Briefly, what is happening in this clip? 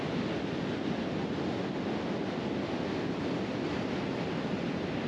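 Waves breaking on a beach in a steady, loud rush of surf, with wind blowing across the microphone.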